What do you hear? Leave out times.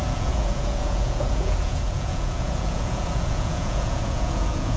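Semi-truck cruising at highway speed, heard from inside the cab: a steady low drone of diesel engine and tyre noise, with a faint engine hum above it.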